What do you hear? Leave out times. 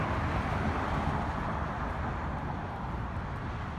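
Road traffic on a busy multi-lane street: car engines humming and tyre noise swelling and fading as vehicles pass, several times over. Now and then an engine's pitch rises as a vehicle pulls away.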